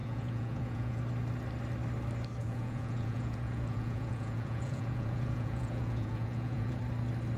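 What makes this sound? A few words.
engine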